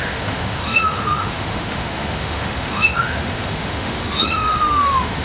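Kitten meowing: four high mews spread over a few seconds, the third one longer and sliding down in pitch.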